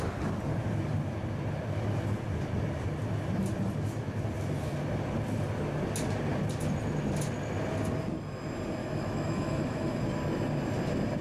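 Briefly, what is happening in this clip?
Moving Vityaz low-floor tram heard from inside the passenger car: a steady running rumble from the wheels and traction drive, with scattered clicks and knocks as the wheels pass rail joints, and thin, faint electric whines from the drive.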